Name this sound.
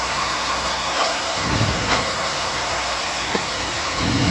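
line noise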